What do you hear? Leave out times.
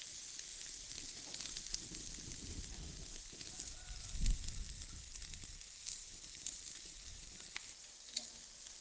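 Raw bone-in beef rib steaks sizzling as they are laid on a hot charcoal grill grate.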